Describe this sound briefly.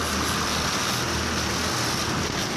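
Water rushing and splashing along the hull of a moving boat, with wind buffeting the microphone over a low, steady motor hum.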